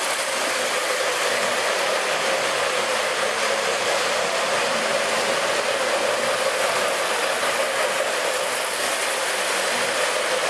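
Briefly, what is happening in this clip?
Model train running on its track: a steady whirring and rumbling of motor and wheels, with a hum that wavers slightly in pitch.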